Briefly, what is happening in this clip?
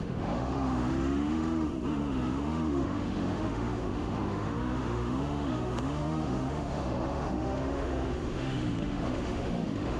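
Dirt bike engine being ridden on a motocross track, revving up and easing off over and over.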